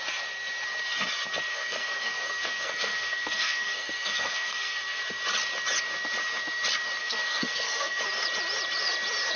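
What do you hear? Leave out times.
Numatic cylinder vacuum cleaner running with its Airo Brush floor head pushed over carpet.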